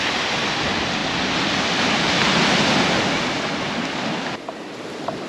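Ocean surf washing onto a sandy beach: a wave swells and fades, then the sound drops suddenly to a quieter wash about four seconds in.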